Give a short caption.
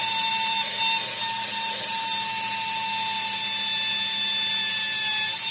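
Cordless drill with a long bit running steadily in a hole in a granite countertop.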